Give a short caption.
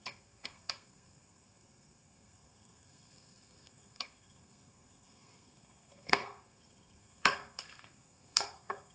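Miniature toy slot machines being handled on a stone countertop.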